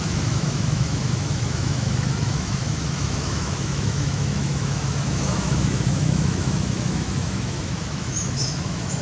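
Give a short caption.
Steady outdoor background noise: a low, even rumble under a hiss, like distant traffic.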